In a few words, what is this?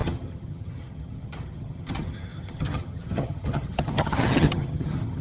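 handling noise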